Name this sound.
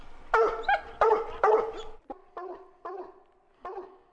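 dog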